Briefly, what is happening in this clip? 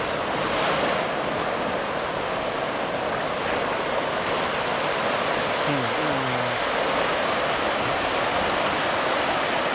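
A dense shoal of tra catfish (pangasius) in a feeding frenzy, thrashing and splashing at the pond surface as feed is poured in: a loud, steady rush of churning water.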